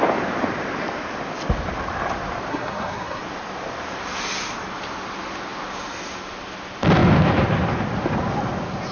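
Fireworks shells bursting with deep booms that roll away in a long echoing rumble: one right at the start, a sharper bang about one and a half seconds in, and another big boom about seven seconds in that fades over about two seconds. Two short hisses come in between.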